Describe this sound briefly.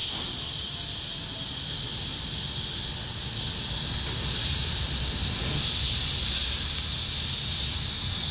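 Narrow-gauge K-28 steam locomotive No. 473 rolling slowly past, with a steady high hiss of steam over a low rumble of the running gear.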